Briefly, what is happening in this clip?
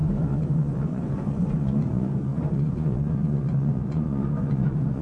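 Small replica 0-4-0 tank steam locomotive and its train running on narrow-gauge track: a steady low rumble with scattered clicks.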